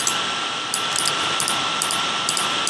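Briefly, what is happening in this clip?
About a dozen sharp computer mouse and keyboard clicks at irregular intervals, made while editing node values in software, over a steady background hiss with a faint high steady tone.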